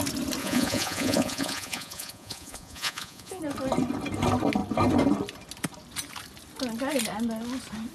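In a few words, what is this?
pouring water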